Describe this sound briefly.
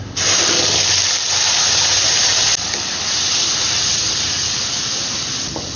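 Whole spices sizzling in hot oil in a steel kadai.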